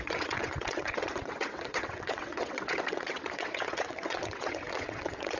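Crowd applauding with dense, steady clapping.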